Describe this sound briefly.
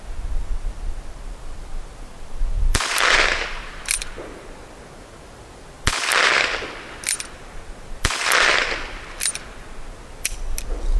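Ruger Wrangler .22 LR single-action revolver firing Blazer rimfire rounds.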